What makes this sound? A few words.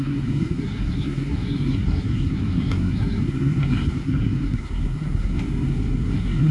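car exhaust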